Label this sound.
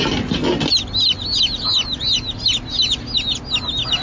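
chick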